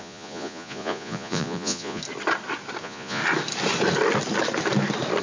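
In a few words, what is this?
toy handling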